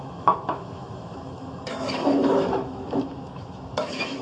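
Metal spatula clinking and scraping against an aluminium cooking pot as potatoes are stirred into a simmering chicken masala. There are two sharp clinks about half a second in, a stretch of scraping around two seconds in, and more clinks and scraping near the end.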